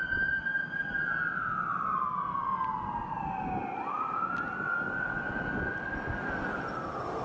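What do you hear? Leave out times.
Fire engine siren sounding a slow wail.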